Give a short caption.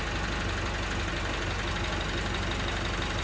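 Massey Ferguson 188 tractor's four-cylinder diesel engine running steadily with a diesel clatter.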